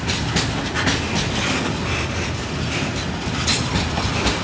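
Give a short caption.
Freight wagons of a passing train rolling by at close range.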